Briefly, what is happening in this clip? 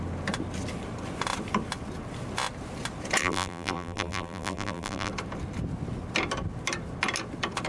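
Pliers clinking and scraping on metal: irregular small metallic clicks and scrapes as they work at a brake hose's retaining clip on its steel bracket, with louder scraping spells now and then.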